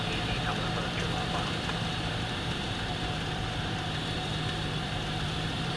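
Cabin sound of a Cessna 172M in flight: the four-cylinder Lycoming O-320 engine and propeller giving a steady drone, with airflow noise over it. It stays even throughout.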